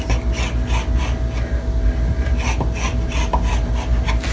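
Kitchen knife drawn through a thin sheet of rolled dough and scraping the countertop beneath it, in a run of faint, irregular short scrapes and taps, several a second. A faint steady hum runs underneath.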